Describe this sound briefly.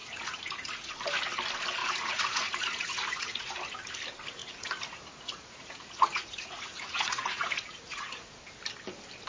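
Liquid sloshing, splashing and dripping as a length of cloth is pushed down, lifted and worked by hand in a steel pot of madder dye bath. It comes in several spells.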